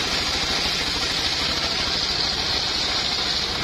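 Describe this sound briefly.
Single-cylinder stationary diesel engine running steadily with a rapid thudding beat, driving a circular sawmill blade.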